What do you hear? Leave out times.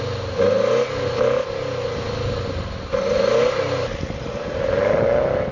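Subaru EE20 2.0-litre boxer turbo-diesel in a Forester with a custom exhaust, revved up and down several times while standing.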